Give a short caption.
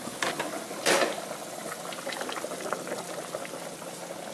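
A pot simmering on a gas stove, with scattered sharp clinks and knocks of a metal lid and a wooden spoon against a stainless steel pot.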